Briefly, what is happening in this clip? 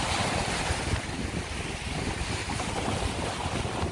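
Strong wind buffeting the microphone, with sea waves breaking on a sandy shore.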